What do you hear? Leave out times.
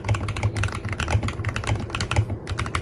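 Filco Minila R mechanical keyboard with Glorious Panda tactile switches being typed on, its Costa stabilizers freshly lubed to cut rattle.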